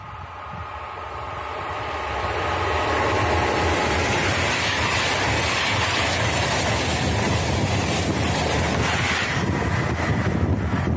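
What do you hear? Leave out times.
Frecciabianca locomotive-hauled express passenger train approaching and passing at speed.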